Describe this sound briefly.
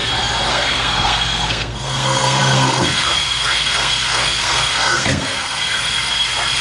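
Cordless drill motor running in long, steady stretches.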